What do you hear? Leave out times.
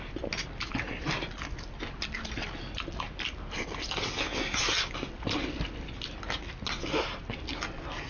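Two people eating instant noodles: slurping strands, chewing, and forks clicking and scraping on plates, a string of short irregular sounds.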